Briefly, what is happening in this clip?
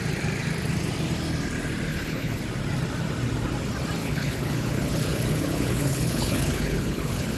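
Road traffic heard from a vehicle driving through narrow city streets: a steady engine hum and road rumble, with motorcycles passing.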